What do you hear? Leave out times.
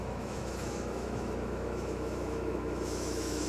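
Steady machine hum made of several constant tones, such as a running appliance or fan gives. Light handling rustle and footsteps come and go over it.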